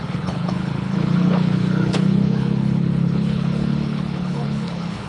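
A motor vehicle's engine running at low revs: a low, throbbing hum that swells louder about a second in and eases off near the end, with a few light clicks over it.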